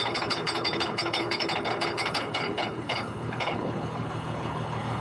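Steady low drone of a fishing boat's engine, with a fast, even clatter of knocks like a machine rattling over it that stops about three and a half seconds in.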